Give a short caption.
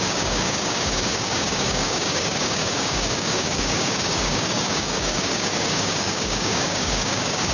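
Elephant Falls, a multi-tiered waterfall, rushing steadily: loud, even falling-water noise with no change.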